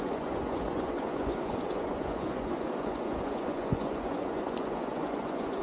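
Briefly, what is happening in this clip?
Steady rain, a continuous even hiss, with scattered nearer drops ticking.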